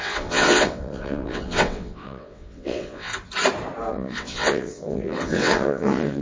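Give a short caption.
Rotary-dial telephone being dialled: the dial is wound round and runs back with a rapid clicking, several times over.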